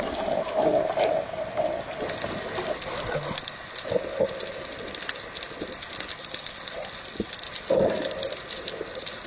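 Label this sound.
speargun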